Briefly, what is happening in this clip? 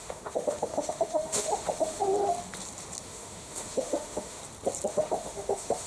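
Chickens clucking.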